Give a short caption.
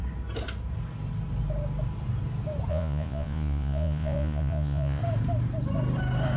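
Chickens.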